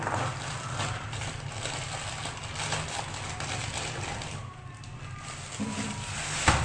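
Plastic bags crinkling and rustling as they are handled, with a short lull a little past the middle and a single knock near the end.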